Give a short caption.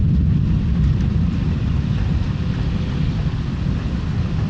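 Rolling thunder rumbling low over steady rain.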